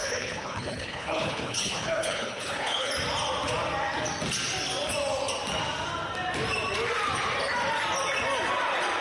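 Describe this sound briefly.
Basketball game in a gym: the ball dribbling on the hardwood court, with indistinct shouting and chatter from players and spectators echoing in the large hall.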